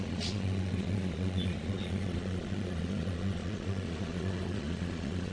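A steady low mechanical hum, with a few brief faint high clicks or chirps over it.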